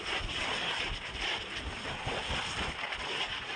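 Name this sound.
fire hose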